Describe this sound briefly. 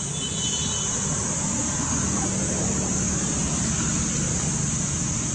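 Steady outdoor background noise: a low rumble like distant road traffic under a constant high-pitched drone.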